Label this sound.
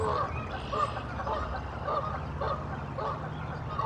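goose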